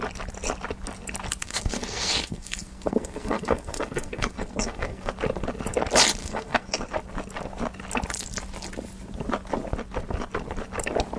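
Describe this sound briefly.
Close-miked ASMR mukbang eating: spicy cold noodles slurped into the mouth in several long, hissing slurps, with wet chewing and smacking clicks in between.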